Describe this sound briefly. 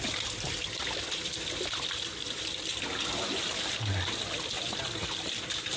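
Water trickling and splashing in a concrete trough as elephants move their trunks and legs in it.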